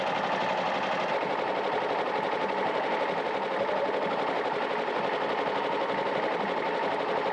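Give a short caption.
Machinery running steadily.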